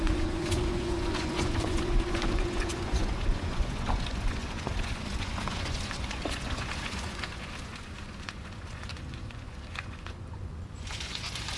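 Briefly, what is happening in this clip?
Tyres of a 2009 Nissan Altima Hybrid rolling slowly over a gritty, leaf-strewn asphalt driveway, with small crackles from grit and leaves under the tread over a low rumble.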